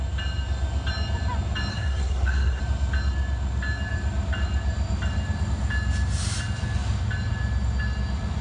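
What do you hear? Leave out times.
Union Pacific diesel freight locomotives rumbling steadily as the train passes close by, growing a little louder as they arrive.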